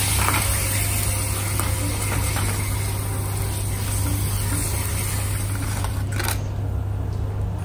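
Pappadam frying in hot oil in a small iron kadai: a steady sizzling hiss that stops about six and a half seconds in, with a click. A low steady hum runs underneath.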